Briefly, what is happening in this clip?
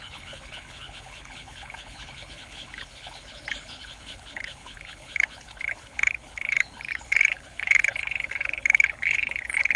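Chorus of frogs in a flooded rice paddy.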